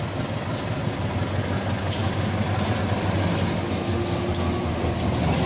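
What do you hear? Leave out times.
Two coupled diesel locomotives running light past on a nearby track.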